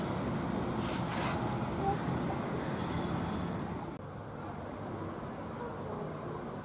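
Street ambience of steady road traffic with faint voices of people mixed in. The sound dips sharply about halfway through and then carries on a little quieter.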